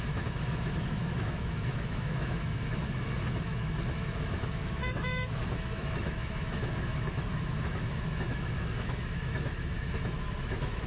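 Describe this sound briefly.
A railroad speeder (rail motorcar) runs steadily along the track: its small engine and its wheels on the rails make an even drone.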